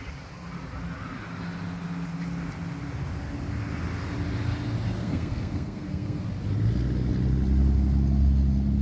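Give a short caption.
A motor engine running steadily.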